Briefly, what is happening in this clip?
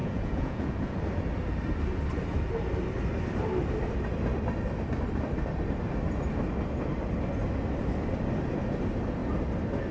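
Freight train cars (centerbeam flatcars, boxcars and tank cars) rolling steadily past: a continuous rumble of steel wheels on the rails.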